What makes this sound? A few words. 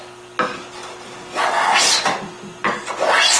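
hand plane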